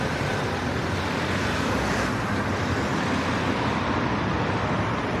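City street traffic: a steady wash of car noise.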